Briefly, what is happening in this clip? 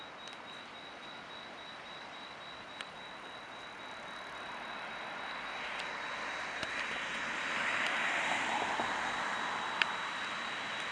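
Electric tram approaching and passing.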